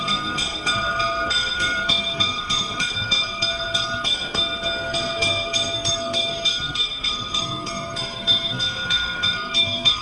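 Diesel locomotive moving slowly with its engine running and its bell ringing steadily and continuously.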